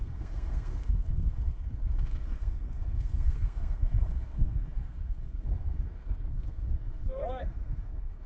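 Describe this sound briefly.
Wind buffeting an outdoor action-camera microphone as a steady low rumble.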